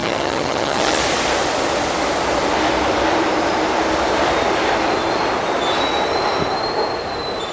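São Paulo Metro trains running along an elevated viaduct: a steady, loud rush of wheels on rail. A thin, high wheel squeal comes in about five seconds in, and the noise fades near the end as the trains move off.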